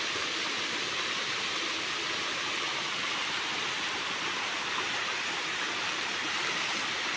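Steady rushing hiss of running water, even in level, with no other sound standing out.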